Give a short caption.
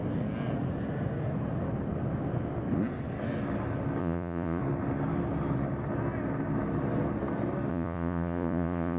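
Dirt bike engines and a helicopter running at once, heard as one loud, continuous engine drone.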